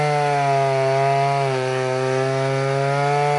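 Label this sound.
chainsaw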